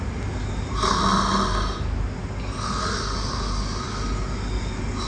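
A person breathing audibly through a face mask: three slow breaths about two seconds apart, over a low steady hum.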